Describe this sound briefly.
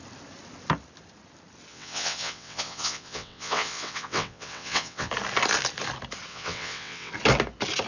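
Hands squeezing and pulling thick foamy slime, making crackling, popping sounds.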